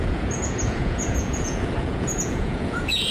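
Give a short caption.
Birds calling in a meadow.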